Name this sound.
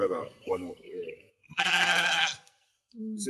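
sheep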